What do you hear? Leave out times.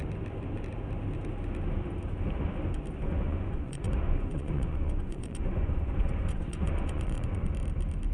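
In-car road and engine noise from a car driving on an open road.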